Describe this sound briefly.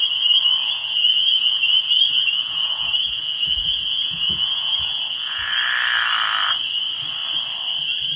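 Pickerel frogs calling.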